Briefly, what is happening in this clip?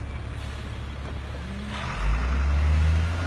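Thomas FS-65 school bus's diesel engine idling.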